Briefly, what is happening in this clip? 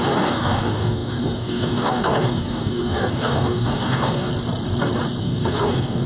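Ribbon bow being handled as its loops are pulled open: faint rustling with a few light clicks scattered through, over a steady faint hum.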